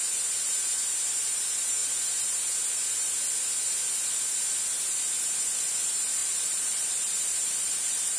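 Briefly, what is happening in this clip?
Diamond DA42's twin diesel engines running at takeoff power during the takeoff roll, heard as a steady rushing hiss.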